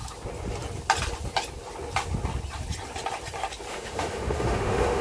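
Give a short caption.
Spam sizzling in a canteen cup over an alcohol stove, with scattered small pops and crackles, over a low uneven rumble.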